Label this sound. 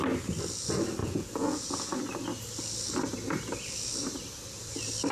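fish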